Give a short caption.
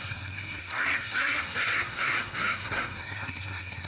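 A flock of farm ducks quacking.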